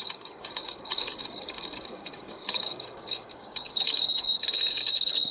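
Fishing reel being cranked, a rapid run of ticks with a steady high whine, loudest from about three and a half seconds in, as a chub is reeled in.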